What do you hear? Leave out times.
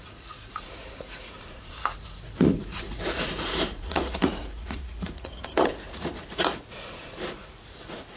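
Wooden hand plane parts being handled and fitted on a workbench: scattered small clicks, taps and knocks of wood and metal pieces set down and pushed into place.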